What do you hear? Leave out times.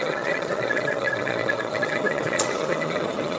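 Electroacoustic sound-art drone.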